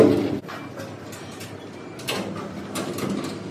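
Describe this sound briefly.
Metal shelf plate scraping and clanking as it is slid into place inside a metal locker cabinet.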